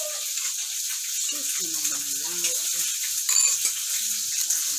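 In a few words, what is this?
frying fish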